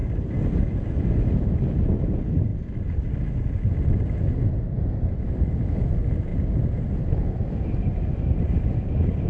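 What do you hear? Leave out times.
Heavy wind buffeting a GoPro action camera's microphone while moving fast downhill on snow, mixed with the hiss and scrape of sliding over the snow.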